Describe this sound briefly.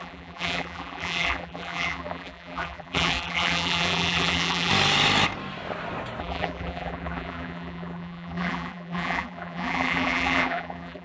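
2005 Corvette Z51's LS2 V8 under hard driving, its pitch rising and falling again and again as the throttle is applied and lifted between cones.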